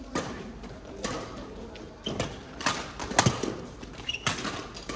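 Badminton rally: rackets striking the shuttlecock in a run of sharp hits, about one a second at first and then in quicker pairs, with the loudest hit past the middle.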